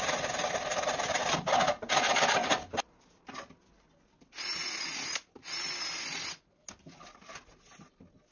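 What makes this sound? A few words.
hacksaw and drill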